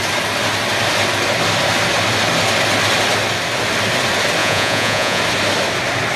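Kadıoğlu 180E walnut hulling machine running with its water spray on: a steady rushing wash over a low motor hum as its drum works the walnuts.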